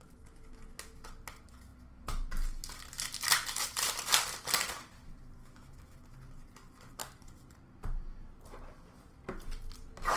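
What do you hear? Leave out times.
Hockey card pack wrappers being torn open and crinkled by hand, with cards handled and set down, in irregular rustling bursts and sharp clicks.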